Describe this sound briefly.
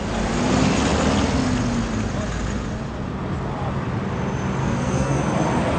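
Road traffic: vehicle engines running.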